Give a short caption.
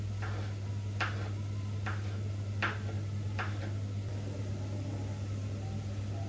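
Kitchen knife chopping a green vegetable on a wooden cutting board.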